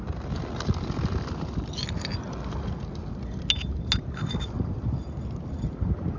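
Wind rumbling on the microphone, with a few light clinks of pottery and glass shards knocking against beach pebbles as they are handled, about one and a half seconds in and again about three and a half seconds in.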